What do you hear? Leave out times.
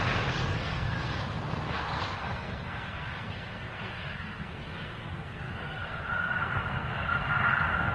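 Airbus A320 airliner's CFM56 turbofan engines on landing approach: a jet whine and rumble that grows louder as the aircraft nears, with a high tone that glides down in pitch as it passes.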